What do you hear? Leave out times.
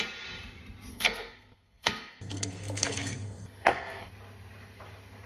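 Kitchen food-preparation sounds: a potato being peeled, a large knife cutting through lemons onto a cutting board, and dishes and utensils clinking, heard as scattered short knocks and clicks.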